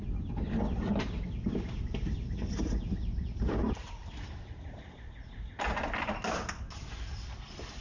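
Luggage being loaded into the rear cargo area of an SUV: a scattering of bumps, rustles and scrapes from an aluminium suitcase and a soft bag being handled. The loudest is a sharp knock about six and a half seconds in.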